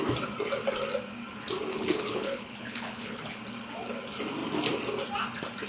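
Water running from a tap into a sink, with hands splashing it onto the face to rinse off a face mask.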